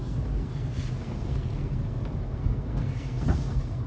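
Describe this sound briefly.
Steady low hum of an idling engine.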